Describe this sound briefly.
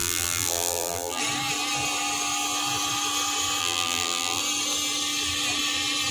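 Huina 1593 RC excavator's small electric motors and gearboxes whining.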